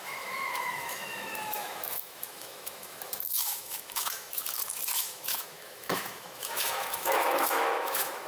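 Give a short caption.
Foam-bead slime (floam) squeezed and kneaded by hand, a dense run of crackles and pops as the beads are crushed.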